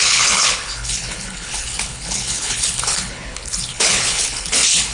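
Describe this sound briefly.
Wet squelching of a hand mixing cubed raw pork into a thick masala paste in a steel bowl, with a couple of sharp knocks against the bowl.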